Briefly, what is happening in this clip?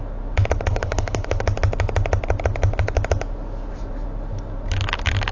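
Think6.5 v2 gasket-mount mechanical keyboard with lubed and filmed Marshmallow switches on an FR4 plate and CMK Modo 2 keycaps being typed on. Fast runs of keystrokes are broken by short pauses.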